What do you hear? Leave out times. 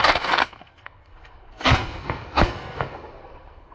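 Shotgun shots fired at passing doves.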